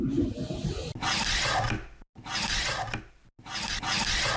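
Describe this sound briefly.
Hands handling a cardboard tablet box and its plastic wrapping.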